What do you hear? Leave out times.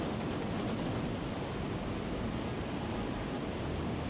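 Water pouring over a river weir: a steady rush of white water, with wind noise on the microphone.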